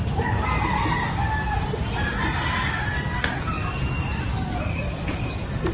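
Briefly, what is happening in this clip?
Roosters crowing several times, each crow a long arching call, over a steady low background.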